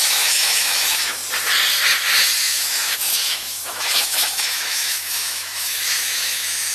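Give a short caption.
Scattered small metallic clicks and knocks of parts and tools being handled.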